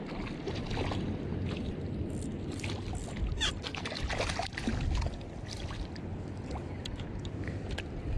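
Shallow lagoon water splashing and sloshing as a hooked whiting is pulled in on the line, with a run of sharper splashes and clicks in the middle.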